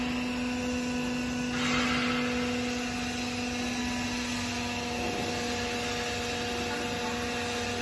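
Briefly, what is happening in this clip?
Hydraulic drum crusher's power unit running with a steady hum while the ram works.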